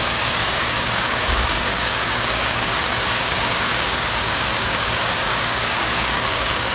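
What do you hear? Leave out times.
Small solid-state Tesla coil (SSTC) running continuously, its corona and streamer discharges from a fidget-spinner ion motor making a steady hiss.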